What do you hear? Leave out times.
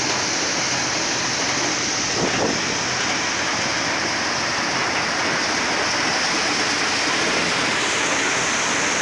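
Tractor-driven maize thresher running while maize is fed into it: a loud, steady rushing noise from the threshing drum and blower, with the tractor engine beneath.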